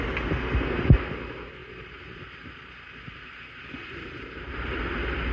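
A single dull, low thump of handling noise a little over half a second in, then faint steady room tone.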